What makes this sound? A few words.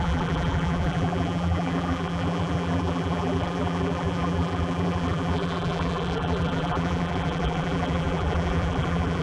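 excavator engine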